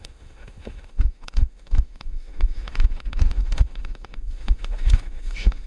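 Repeated dull thumps and sharp knocks of a person climbing a wooden wall obstacle: hands and shoes striking and scraping the wooden planks. The thumps grow heavier and more frequent from about half a second in.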